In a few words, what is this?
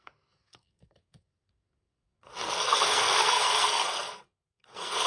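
robotic actuator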